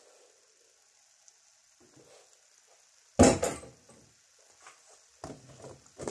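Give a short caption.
An egg frying in butter in a small pan, a steady sizzle that slowly grows louder.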